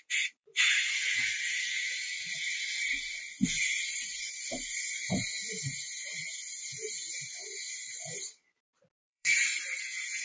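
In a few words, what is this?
aerosol spray can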